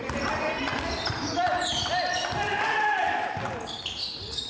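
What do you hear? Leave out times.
Basketball game in a sports hall: the ball bouncing on the court and players' voices calling, echoing in the hall.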